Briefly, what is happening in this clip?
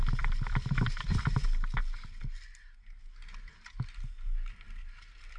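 Heavy thumping and rustling of a player running with gear, wind buffeting the microphone.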